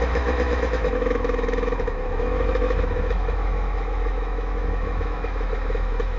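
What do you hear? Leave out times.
Dirt bike engine running under way, heard from a helmet-mounted camera, its rapid firing pulse steady throughout.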